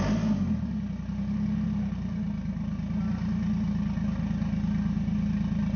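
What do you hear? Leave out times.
BMW E36's engine starting.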